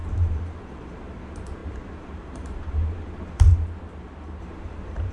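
A few sharp computer keyboard and mouse clicks, spaced about a second apart, with dull low thumps on the desk. The loudest click comes about three and a half seconds in, as the pasted install command is run in the terminal.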